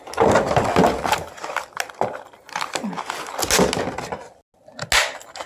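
Plastic and cardboard toy packaging rustling and crinkling in irregular bursts, with a few sharp clicks and snaps, as a Barbie doll and its outfit pieces are pulled free from the box.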